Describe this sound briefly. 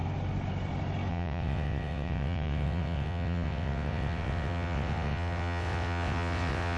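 Old tractor's engine running steadily at a low note.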